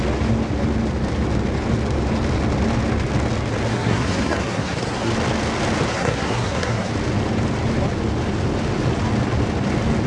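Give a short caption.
Heavy rain pelting a car's windshield and roof, heard from inside the moving car as a steady dense hiss, with the car's tyre and engine noise running underneath.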